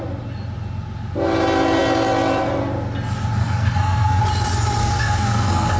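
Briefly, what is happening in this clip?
Canadian National freight locomotive horn sounding a series of long and short blasts, growing louder as the train approaches; the shorter ones are horn taps.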